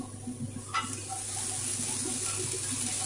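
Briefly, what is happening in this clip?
Okra and potato pieces frying in hot mustard oil in a steel kadai. There are two metal clinks against the pan.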